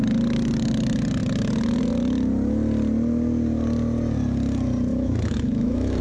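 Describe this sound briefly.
Kawasaki KFX sport quad engine running under the rider, its pitch rising and falling as the throttle is worked over the sand track.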